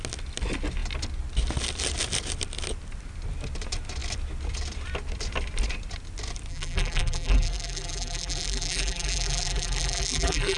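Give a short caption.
Clicks, knocks, scrapes and rattles from the remote-control plane and its onboard camera being moved about on the ground.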